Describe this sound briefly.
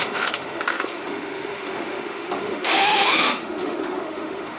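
DeWalt cordless impact driver run in short bursts, three longer runs among brief ones, with knocks and clanks of tools and metal parts in between.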